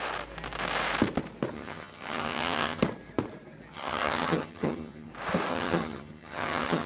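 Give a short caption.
Fireworks display.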